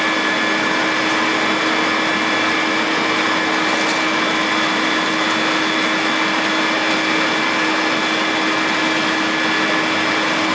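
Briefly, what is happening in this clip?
Caterpillar 330C hydraulic excavator running at a steady engine speed, an even drone with a steady high whine and no distinct impacts.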